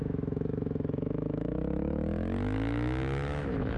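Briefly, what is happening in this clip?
2020 Suzuki DR-Z400S single-cylinder four-stroke running through an MRD Z-Pro exhaust with the quiet baffle fitted.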